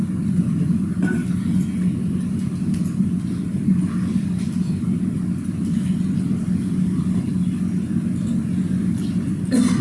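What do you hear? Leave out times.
Steady low hum of room noise with a few faint ticks.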